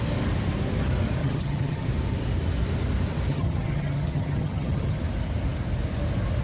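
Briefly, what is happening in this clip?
Steady road traffic noise: a low, continuous rumble of passing vehicles.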